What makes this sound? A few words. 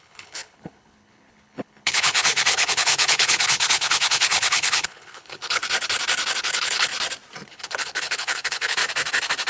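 sanding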